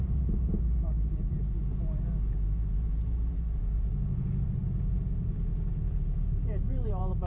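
Porsche 718 GTS engine running steadily at low speed, a low drone heard from inside the cabin as the car rolls slowly. A voice starts speaking about a second before the end.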